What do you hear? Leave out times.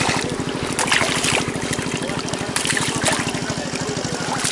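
A small engine running steadily with a rapid, even beat. Over it come irregular splashes and trickling water from fish thrashing in the shallow netted water.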